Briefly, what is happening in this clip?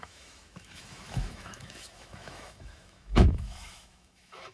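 Footsteps and the Skoda Octavia III's door being opened, several knocks as someone gets in.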